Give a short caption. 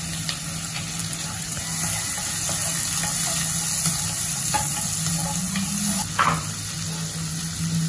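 Butter, onion and shrimp sizzling in a non-stick wok, with a wooden spoon stirring and tapping against the pan now and then.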